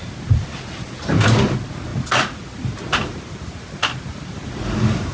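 Household rummaging: a string of about six sharp knocks and clunks with some rustling, the loudest knock about two seconds in.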